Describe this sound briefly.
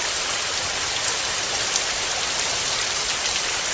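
Steady recorded rain: an even hiss with faint scattered drop ticks, used as the calm masking bed of a subliminal audio track.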